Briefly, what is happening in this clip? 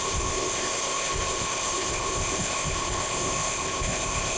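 Electric tilt-head stand mixer running steadily at speed, its wire whisk beating egg whites in a stainless steel bowl, with a constant motor whine.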